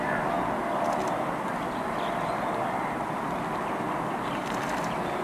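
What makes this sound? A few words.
ambience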